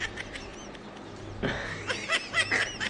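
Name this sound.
bird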